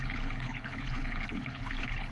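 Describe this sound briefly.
Water splashing and trickling around a K1 racing kayak as it is paddled, a steady wash with irregular sharper splashes.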